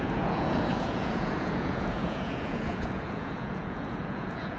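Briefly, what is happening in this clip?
Steady outdoor city ambience: a rumble of road traffic with vehicles swelling past now and then.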